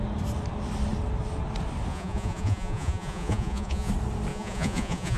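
Wind buffeting the microphone, with the faint steady whir of a spinning reel being cranked and a few small clicks of handling in the second half.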